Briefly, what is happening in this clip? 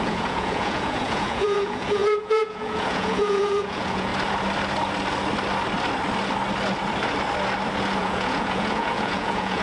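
Steam traction engine running as it drives past, a steady mechanical drone.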